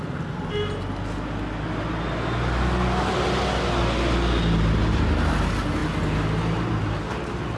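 Road traffic: a motor vehicle passing close by, its engine noise building to loudest around the middle and then easing, over steady traffic noise.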